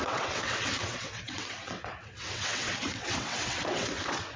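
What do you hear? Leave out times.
Brown paper parcel wrapping being pierced, torn and crumpled by hand.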